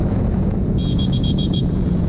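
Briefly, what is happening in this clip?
Kawasaki Ninja 250 FI parallel-twin engine running steadily while the motorcycle cruises.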